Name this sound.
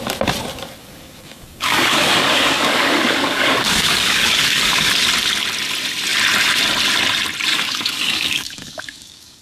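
running water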